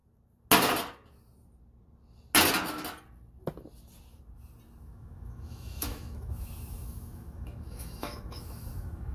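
Cutting a square section out of the truck's sheet-steel cowl panel: two sharp metallic bangs about two seconds apart, each ringing briefly, then a quieter steady mechanical noise with a low hum and faint clicks that grows louder over the last several seconds.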